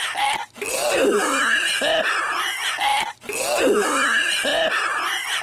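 A man's exaggerated, put-on smoker's cough: strained hacking and gagging with the voice in it. The same stretch of coughing repeats in an identical loop about every two and a half seconds, each time after a brief break.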